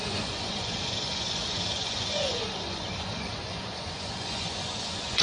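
A Sarles Sierra longbow's string released with a sharp snap, followed about a third of a second later by a second sharp smack as the arrow strikes the target.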